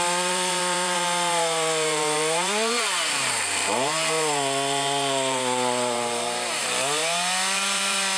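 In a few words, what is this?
chainsaw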